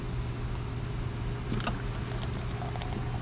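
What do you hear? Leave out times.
Steady cabin hum inside a Boeing 737-800: a constant low drone with a steady higher tone and a haze of air noise. A few light clicks and knocks are scattered through it.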